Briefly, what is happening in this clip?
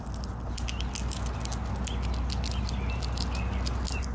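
Outdoor ambience with a steady low hum and scattered short bird chirps.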